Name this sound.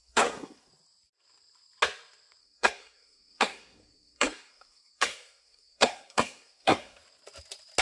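bamboo splitting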